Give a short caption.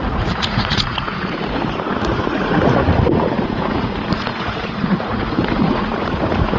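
Stand-up paddleboard paddle strokes pulling through river water, with irregular splashes and gurgles over a steady water hiss.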